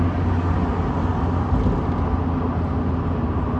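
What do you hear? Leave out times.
Mazda Miata's four-cylinder engine running while driving with the top down, under steady wind and road noise.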